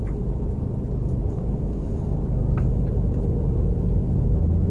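Steady low rumble of a car idling, heard from inside the cabin, with a few faint clicks of chewing on a bite of cheeseburger.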